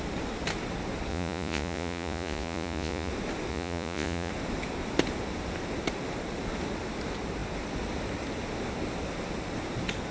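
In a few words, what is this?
ice axe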